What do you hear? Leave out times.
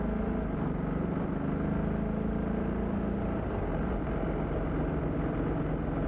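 TVS Apache RR 310's single-cylinder engine running as the motorcycle is ridden, its pitch rising and falling with the throttle several times, over a steady rush of road and wind noise.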